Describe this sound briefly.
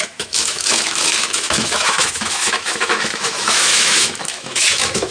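Cardboard box and packaging being handled.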